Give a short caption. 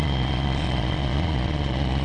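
V-twin cruiser motorcycle engine running at road speed, a steady low note under wind rush.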